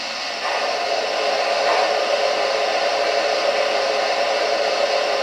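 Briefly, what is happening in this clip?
Steady hiss of let-off steam from an O-gauge model steam locomotive's sound system.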